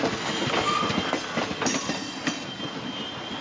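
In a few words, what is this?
train wheels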